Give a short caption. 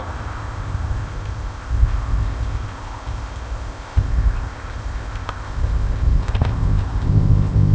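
Wind buffeting the camera microphone, a low rumble that swells and fades, with three short sharp clicks spread through it.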